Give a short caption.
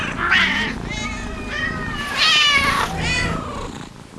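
A cat meowing in a run of short calls.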